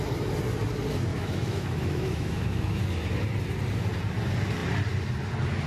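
A field of IMCA Modified dirt-track race cars with V8 engines running around the oval. It is a loud, steady, overlapping engine drone that never lets up.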